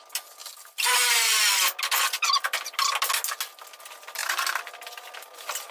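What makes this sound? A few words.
drill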